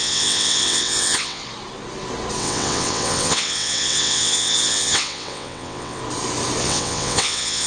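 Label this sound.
power tool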